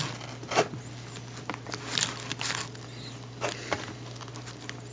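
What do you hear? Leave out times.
A small fruit knife cutting and scraping into a mango's skin and flesh on a plastic cutting board: scattered small clicks, scrapes and tearing sounds.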